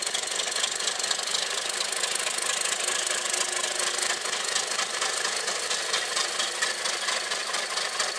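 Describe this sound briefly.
English Electric V12 diesel engine of a BR Class 37 locomotive running, with a fine rapid beat.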